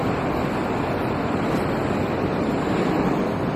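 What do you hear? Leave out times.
Moscow Metro train running through the station.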